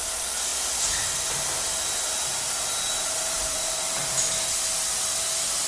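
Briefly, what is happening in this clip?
Electric paint sprayer running steadily as paint is sprayed onto a ceiling.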